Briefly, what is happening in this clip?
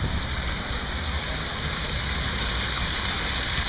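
Water splashing from a fountain's jets falling back into its basin: a steady, rain-like hiss that slowly grows louder.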